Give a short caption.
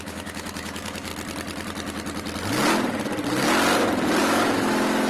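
Racing car engines running.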